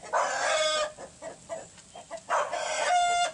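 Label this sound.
chicken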